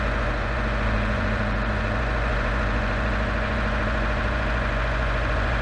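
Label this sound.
diesel generator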